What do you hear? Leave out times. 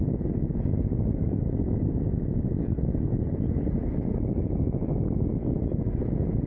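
Steady, loud wind rushing over the microphone of a camera riding on a paraglider wing in flight, with a faint thin steady tone running under it.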